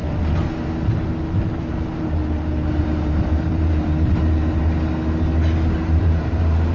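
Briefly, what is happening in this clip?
Optare Versa single-deck bus's diesel engine and drivetrain heard from inside the passenger saloon while it drives.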